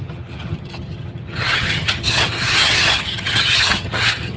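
Dry horse gram seeds being sifted by hand on a woven bamboo tray, the grains shifting and rubbing against the tray as small stones are picked out. It starts about a second in and runs in uneven spells, with a short final burst near the end.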